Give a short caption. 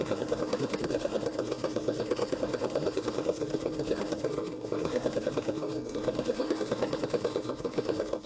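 Domestic sewing machine doing free-motion stitching with the feed dogs lowered.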